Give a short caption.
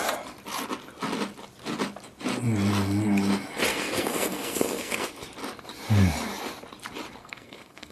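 Close-miked eating of cereal in milk: crisp crunching of crispy cereal and wet chewing of soggy cereal, with hands working in the milky bowls.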